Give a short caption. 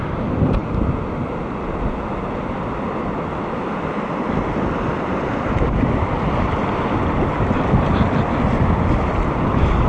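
Whitewater rapids rushing around an inflatable kayak, with paddle strokes splashing and wind buffeting the microphone.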